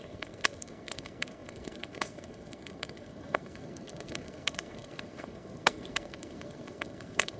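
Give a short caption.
A fire crackling, with sharp irregular pops over a steady hiss.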